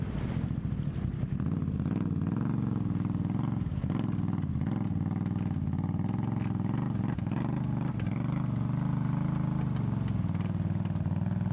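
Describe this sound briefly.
ATV engine revving hard under load in a mud hole.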